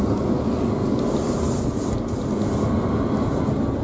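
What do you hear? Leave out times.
Car engine and tyre noise heard from inside the cabin while driving: a steady running sound whose engine note shifts a little in pitch now and then.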